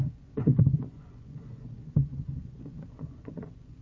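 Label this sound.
knocking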